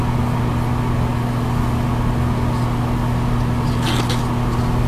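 Steady low hum from a machine or appliance in the room, with a brief faint scratch about four seconds in.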